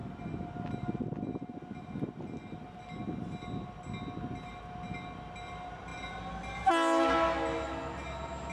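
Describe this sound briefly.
A Norfolk Southern freight train led by a GE Dash 9-40CW diesel locomotive approaches and passes a grade crossing.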